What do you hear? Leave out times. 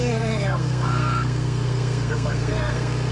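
Small Can-Am youth ATV engine running at a steady speed while riding.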